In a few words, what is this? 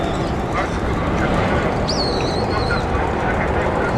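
bird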